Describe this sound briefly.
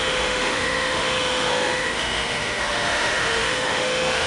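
Bench buffing machine running, its spinning sewn cloth buffing wheel rubbing against a metal wheel-balancer cone coated with buffing compound. A steady motor hum sits under a whirring, rubbing hiss that swells and eases a few times as the part is pressed and moved against the wheel.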